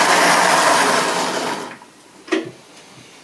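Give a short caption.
Model railway diesel locomotive and its train running round the track.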